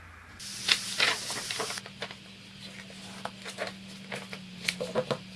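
Paper pages of a paperback picture book being turned and pressed flat: a short rustle about a second in, then light taps and crinkles of paper.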